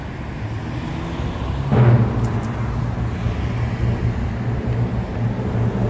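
Road traffic: a motor vehicle's engine and tyre noise, growing and then rising sharply about one and a half seconds in into a steady low hum.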